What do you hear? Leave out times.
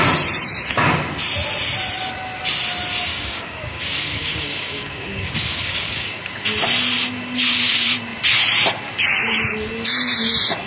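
Female horn (rhinoceros) beetle stridulating, rubbing its wings against its back.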